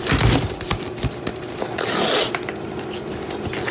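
A mailer envelope being ripped open: one short tear about two seconds in, lasting about half a second, with light handling sounds around it.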